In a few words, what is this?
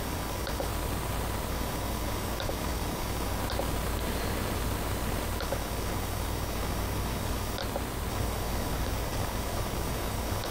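computer mouse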